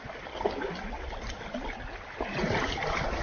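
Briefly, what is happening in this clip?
Small lake waves lapping and splashing against shoreline rocks, irregular sloshing with wind rumbling on the microphone.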